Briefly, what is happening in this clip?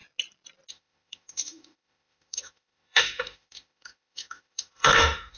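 Close-miked mouth sounds of eating spoonfuls of milky kheer: scattered soft wet smacks, slurps and chewing clicks.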